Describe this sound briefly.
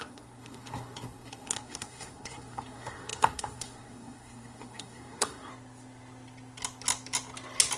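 Irregular clicks and small rattles of plastic gears being handled and snapped into place on a CD player's laser sled drive, against its sheet-metal chassis, with a steady low hum underneath.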